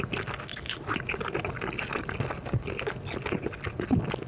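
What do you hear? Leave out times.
Close-miked eating of cheese pizza: bites and chewing with wet, sticky mouth sounds and a few sharp crunches of crust.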